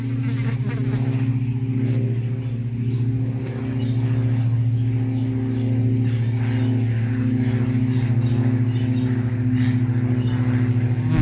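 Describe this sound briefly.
A flying insect buzzing close by: a steady low hum that swells and dips.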